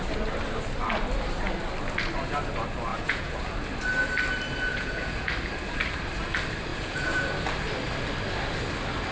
Chiang Kai-Shek Memorial Hall Station, Taipei - SoundWalk
walking into the MRT Station, Sony PCM D50 + Soundman OKM II
台北市 (Taipei City), 中華民國, 4 June 2013